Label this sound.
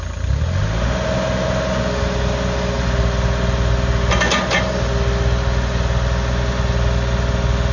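mini excavator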